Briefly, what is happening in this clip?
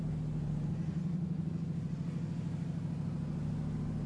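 Supercharged 4.6 SVT V8 engine of an early Ford Bronco running low and steady as it crawls up a rutted off-road trail, swelling slightly with throttle a couple of times.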